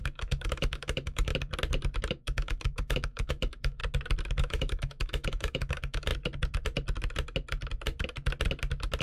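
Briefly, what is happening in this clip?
Fast, continuous typing on a stock Akko 5087B Plus mechanical keyboard with Akko CS Jelly Black switches and PBT keycaps: a steady stream of overlapping keystroke clacks with a low thud under each. The reviewer says this keyboard sounds like a bell out of the box.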